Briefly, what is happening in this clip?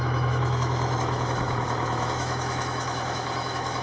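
Farm tractor engine idling steadily while hooked to a tractor-mounted post driver.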